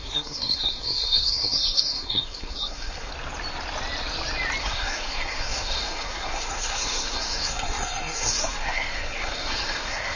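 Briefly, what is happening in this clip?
Several birds chirping and calling in quick, varied phrases over a steady low rumble.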